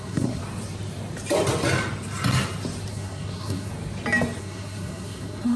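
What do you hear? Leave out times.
A wooden spatula stirring a thin chilli, tamarind and palm-sugar sauce in a stainless steel saucepan, knocking against the pot now and then: about five knocks.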